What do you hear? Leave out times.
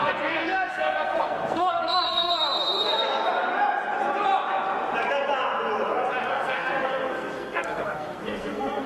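Players' voices calling and shouting across an indoor football hall, echoing, with the ball being kicked and bouncing on the artificial turf.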